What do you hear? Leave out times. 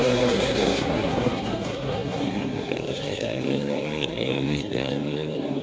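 Dirt bike engine running under load on a trail ride, its revs rising and falling as the throttle opens and closes, with wind rushing over a helmet-mounted microphone.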